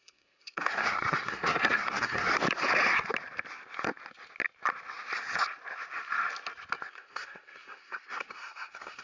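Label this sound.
fabric rustling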